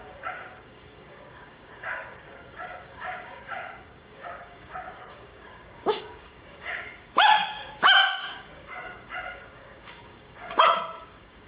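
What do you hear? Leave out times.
Miniature pinscher barking.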